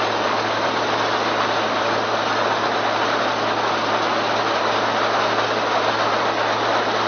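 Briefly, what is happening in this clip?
Claas Mercator 75 combine harvester running steadily: a constant, even drone with a low hum underneath.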